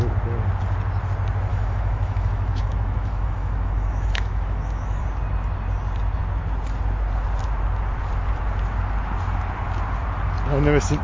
Centenary Park, Calgary, AB, Canada - Owls
This is my Village
Tomas Jonsson